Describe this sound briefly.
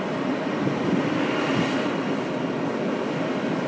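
Steady engine drone of work trucks idling at a street intersection in the early morning.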